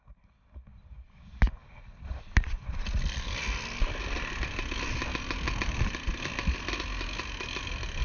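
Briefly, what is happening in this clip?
Dirt bike engines revving up and down, the pitch rising and falling, on a rough woods trail.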